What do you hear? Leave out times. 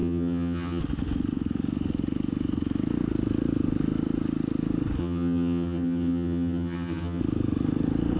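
Husqvarna FE250 four-stroke single-cylinder enduro motorcycle engine running at steady low revs while the bike is ridden.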